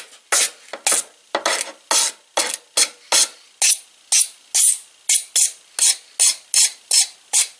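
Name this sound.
file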